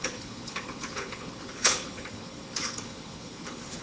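Small parts being handled by hand on a workbench: a few irregular clicks and light knocks, the sharpest a little before two seconds in.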